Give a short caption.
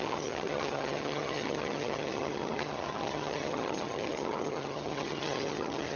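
Indian Railways express passenger coaches passing close by at speed: a steady, loud rolling noise of steel wheels on the rails.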